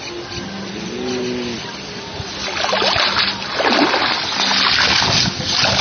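Water splashing and streaming off a cast net as it is hauled out of a pond hand over hand, in a string of splashes from about halfway through, the loudest a little after five seconds. A faint pitched call sounds briefly near the start.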